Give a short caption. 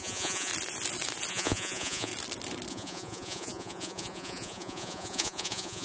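Dry Christmas tree burning in a metal garden incinerator.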